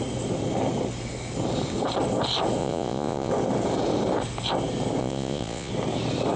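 Brazing torch flame hissing steadily against a cast-iron casting while bronze brazing rod is melted into the joint, with a few small sharp clicks around two seconds in and again a little after four and a half.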